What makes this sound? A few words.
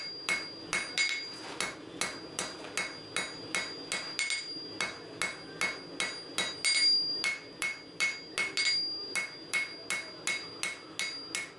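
hammer and anvil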